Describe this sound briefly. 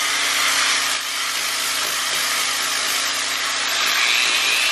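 Electric paint polisher running with its pad on a car hood's paint.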